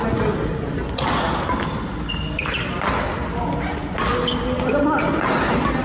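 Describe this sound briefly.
Badminton rally.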